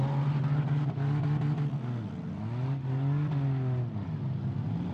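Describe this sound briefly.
Several demolition derby cars' engines revving at once, their pitch repeatedly rising and falling as the drivers get on and off the throttle.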